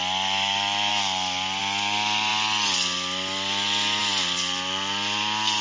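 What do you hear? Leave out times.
Backpack brush cutter's small engine running at high revs without pause.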